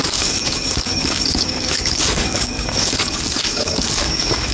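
Light, irregular clicks and taps from handling a furnace control board while working at one of its small plastic relay covers to get it off.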